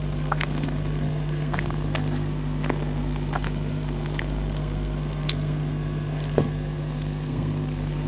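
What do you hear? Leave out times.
A steady low hum with a handful of faint, scattered clicks and ticks from eating cake.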